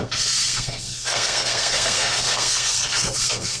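A wet towel scrubbing the rusty, flaking outside of a 1917 clawfoot porcelain tub, a steady scratchy rubbing with a short pause about a second in, as loose rust and paint are worked off to prepare the surface for painting.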